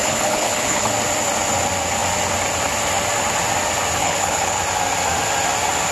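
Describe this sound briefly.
EGO 14-inch cordless electric chainsaw cutting through white oak blocks under hard feed pressure, the chain and motor whining steadily.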